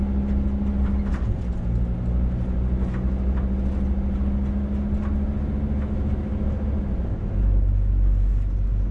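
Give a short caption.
Car engine heard from inside the cabin, idling with a steady low hum while stopped.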